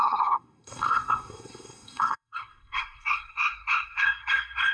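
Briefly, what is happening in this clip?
A run of bird calls.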